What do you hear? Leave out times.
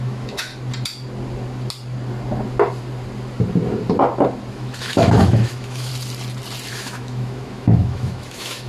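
Handling sounds of a plastic PoE power adapter and its cable on a wooden desk: scattered sharp clicks and knocks.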